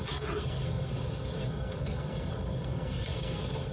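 Steady low background hum, with a few faint clicks from handling the lab bench instruments and test leads.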